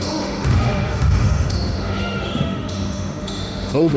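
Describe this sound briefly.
Basketball dribbled on a hardwood gym floor during play, short knocks coming steadily throughout, with players' shouts ringing in the large hall and loudest a few times.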